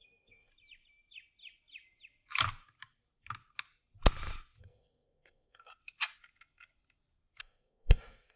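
Parts of a 3D-printed plastic toy gun being fitted together and handled: a string of sharp plastic clicks and knocks, the loudest two about four and seven and a half seconds in.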